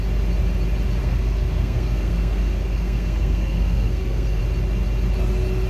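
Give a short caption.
A diesel engine running steadily, a continuous low rumble with a constant hum over it.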